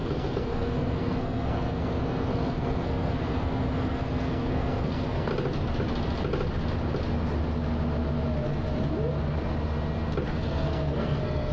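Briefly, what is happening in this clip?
Scania L94UA bus's diesel engine and ZF automatic gearbox heard from inside the cabin while the bus is under way. The gearbox gives a steady whine over the engine's rumble.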